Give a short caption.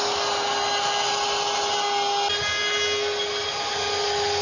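DeWalt compact router with a 1/8-inch round-over bit running and cutting the edge of a wooden butcher block top, a steady machine whine over the noise of the bit chewing wood.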